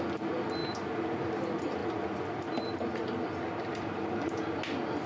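Whole spices (cumin seeds, dried red chillies, bay leaf and whole garam masala) sizzling and crackling in hot oil in a kadai, over a steady hum. Two brief high-pitched tones sound about two seconds apart.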